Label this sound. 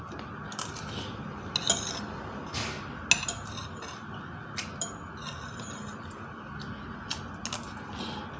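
cutlery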